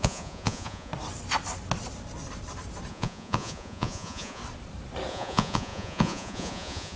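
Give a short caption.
Chalk writing on a chalkboard: faint, irregular taps and short scratches as the chalk strokes the board.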